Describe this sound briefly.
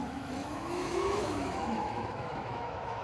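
Two high-powered cars drifting past one after the other, their engines revving hard up and down with tyre squeal.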